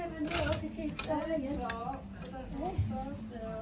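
A woman talking, her words not made out, with two sharp clicks in the first second or so.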